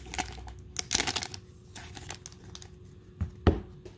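Foil trading-card booster-pack wrapper crinkling and rustling as it is handled, with a denser burst of crinkling about a second in and a single louder thump near the end.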